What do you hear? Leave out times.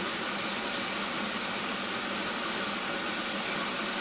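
Steady hiss of steam from a standing Nilgiri Mountain Railway metre-gauge steam locomotive.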